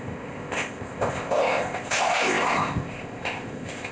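Kitchenware being handled: a metal baking tray and dishes clattering and scraping, in two short bursts about one and two seconds in, the second one louder.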